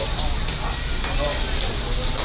Sec., Beimen Rd., East Dist., Tainan City - Walking in the shopping street
Walking in the shopping street, Various store sounds, Traffic sound